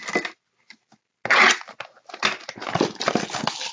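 Plastic wrapping being torn and crinkled off a pack of trading cards: a short rustle near the start, then a dense run of tearing and crinkling from about one and a half seconds in.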